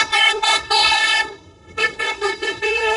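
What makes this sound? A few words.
golf cart horn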